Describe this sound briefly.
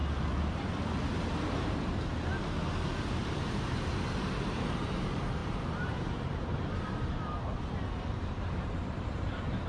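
Busy city street ambience: steady traffic noise with passers-by talking.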